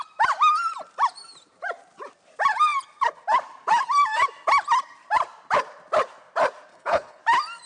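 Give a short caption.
Young German shepherd on a leash barking excitedly at a helper provoking it in protection training.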